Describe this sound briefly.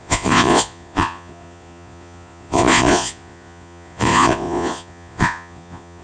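Spoon and dishes clinking and scraping as food is served, in about five short bursts with silence between.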